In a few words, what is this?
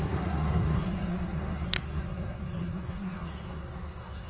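engine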